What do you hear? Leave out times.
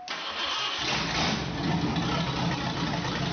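Ford 302 (5.0) V8 starting up and running loud through open short-tube headers with no exhaust behind them.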